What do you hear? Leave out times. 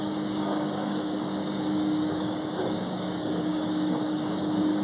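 Steady low drone of a distant engine, holding two low tones, over an even hiss of outdoor background noise, with a few faint high ticks.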